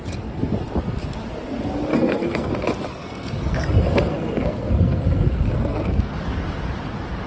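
Wheels of a hard-shell suitcase rolling over rough concrete pavement: a steady low rumble with a few sharp clicks.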